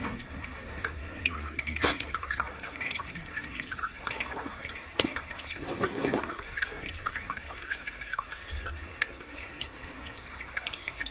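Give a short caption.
Water trickling and dripping in a toilet cistern, in small irregular splashes.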